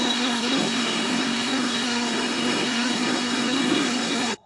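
Electric mixer grinder running at a steady speed with its small steel jar, blending egg mayonnaise: an even, constant-pitched motor hum over a whirring noise that starts abruptly and cuts off suddenly near the end.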